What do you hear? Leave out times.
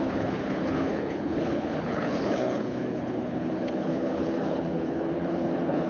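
A pack of Renault Clio Cup race cars passing at racing speed. Several engines run at high revs together, their pitches rising and falling as the cars accelerate and shift.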